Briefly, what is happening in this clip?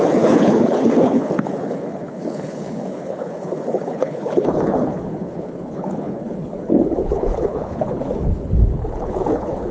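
Sea water lapping and sloshing against the harbour edge.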